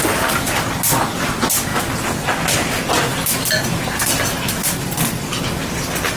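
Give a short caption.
Irregular clatter and sharp knocks of split firewood and firebricks being handled at the side stoking port of a wood-fired kiln during stoking, with a faint steady hum underneath.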